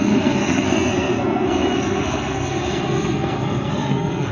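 The electric ducted fan of an RC jet model (JETFAN-120 PRO driven by a HET 800-73 motor) running in flight: a steady whine over rushing air. Its pitch bends slightly as the jet passes.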